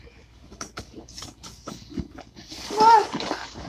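Cardboard box and packing tape being handled and pulled, a run of small crackles and ticks, then about three seconds in a child's short drawn-out vocal cry that rises and falls.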